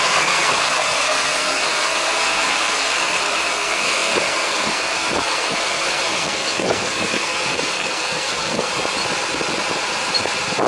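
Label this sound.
tractor engine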